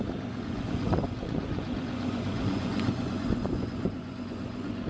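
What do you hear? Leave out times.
Evinrude outboard engine idling steadily, with scattered light knocks and clicks over it.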